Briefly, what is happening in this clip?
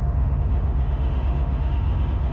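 Class 59 diesel locomotive, with its two-stroke EMD V16 engine, running steadily as it hauls a loaded freight train slowly: a continuous low rumble heard from the cab.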